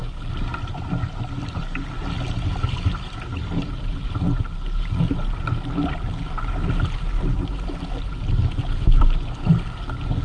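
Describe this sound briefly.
Water rushing and gurgling along the hulls of a Hobie Tandem Island sailing kayak under sail, with wind buffeting the microphone.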